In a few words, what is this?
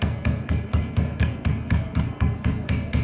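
hammer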